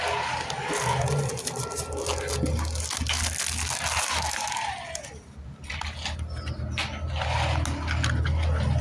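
Clear plastic wrapper crinkling and tearing as a small remote control is pulled out of it by hand, with scattered sharp clicks of handling. The crackle is loudest in the middle, eases briefly, then carries on in scattered crinkles.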